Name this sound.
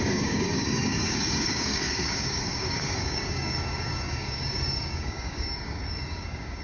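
freight train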